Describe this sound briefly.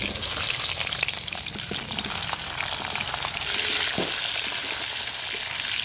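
Pabda fish frying in hot oil in an iron wok: a steady, loud hiss of sizzling. The sizzle drops away suddenly and comes back louder several times.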